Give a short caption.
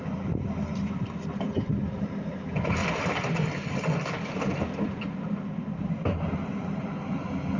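Diesel excavator engines running steadily as an excavator digs broken rock.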